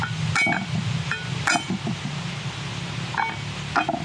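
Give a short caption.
A utensil clinking against a cooking pot several times in short, irregular strikes, each with a brief ring, over a steady low hum.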